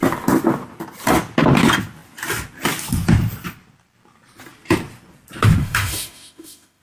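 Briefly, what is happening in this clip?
Cardboard product box being handled and opened: rustling, scraping and sharp knocks of the packaging in irregular bursts, with silent gaps between them.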